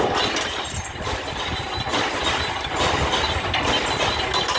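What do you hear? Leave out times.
Mechanical power press running steadily.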